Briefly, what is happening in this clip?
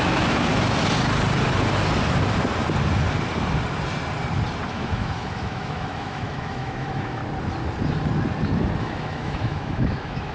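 Road traffic: a passing motor vehicle.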